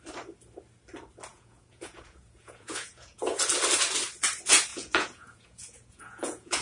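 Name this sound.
rustling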